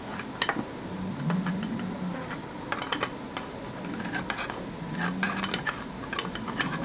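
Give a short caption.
Irregular light clicks and scrapes of a screwdriver tip on the metal gasket face of a British Seagull outboard's lower unit, picking out grit left behind before a new water pump gasket is fitted.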